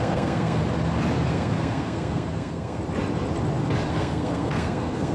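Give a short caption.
Passenger train rolling on the rails with a steady rumble and a few scattered clicks from the wheels over rail joints.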